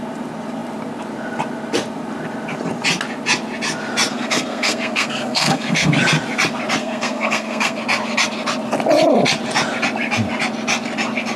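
Small terrier dogs panting fast and hard from play, about three to four breaths a second. Two louder outbursts come about five and a half and nine and a half seconds in.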